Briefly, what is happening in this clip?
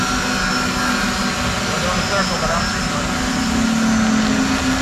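Several small electric radio-controlled model airplanes flying overhead, their motors and propellers making overlapping drones that slowly rise and fall in pitch as the planes circle.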